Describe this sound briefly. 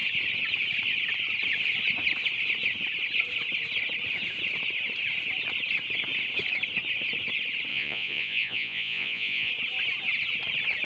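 A large flock of young white broiler chicks peeping continuously, a dense, high chirping chorus with no let-up.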